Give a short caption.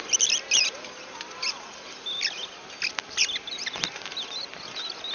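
Wooden matchsticks being set upright one by one on a cement floor, with scattered light taps and clicks. Faint high chirping comes and goes behind them.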